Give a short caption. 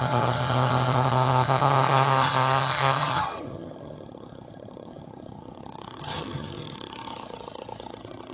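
Two-stroke chainsaw running at full throttle as it cuts into a log.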